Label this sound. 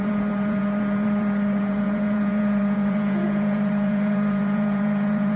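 exhaust fan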